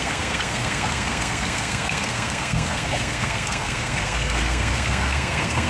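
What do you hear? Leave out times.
Steady sound of running water, with a low rumble underneath.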